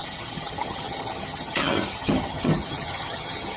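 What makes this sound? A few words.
frying sauce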